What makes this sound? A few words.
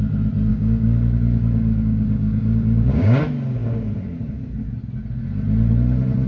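car engine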